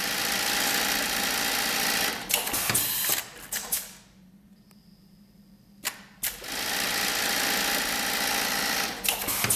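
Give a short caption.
Brother 980 industrial eyelet buttonhole machine sewing keyhole buttonholes in denim.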